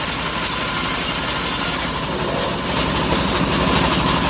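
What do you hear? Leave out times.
Homemade bandsaw mill running steadily, its blade sawing through a teak plank, with the sound changing a few times as the board is fed and pulled back.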